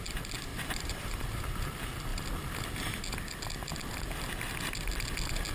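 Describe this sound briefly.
Wooden toboggan sliding fast over packed snow: its runners give a continuous scraping hiss with crackles and bumps from the snow surface, swelling louder in stretches as the sled picks up speed.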